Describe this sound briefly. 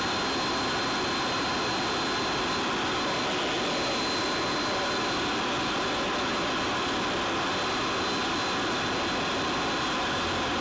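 A bike's engine running steadily and loud, an even rushing noise with a constant high-pitched whine over it.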